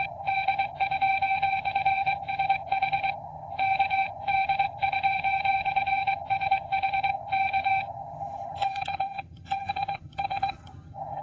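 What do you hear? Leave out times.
Morse code (CW) beeps from a Xiegu X6100 ham radio transceiver: a single steady-pitched tone keyed in dots and dashes over a band of receiver hiss. This is a CQ call and a station answering with its callsign.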